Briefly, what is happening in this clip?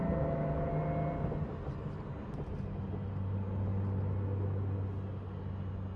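BMW 135i's turbocharged inline-six, heard inside the cabin, accelerating through several upshifts of the dual-clutch gearbox: the engine pitch climbs, drops at each shift and climbs again.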